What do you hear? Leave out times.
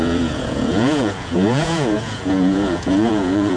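Two-stroke enduro motorcycle engine, heard on board, revving up and down over and over as the throttle is worked over rough trail, with a few short drops where the throttle is closed.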